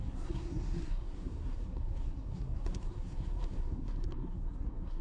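Steady low rumble inside a parked car's cabin, from the engine idling, with a few faint small clicks and rustles over it.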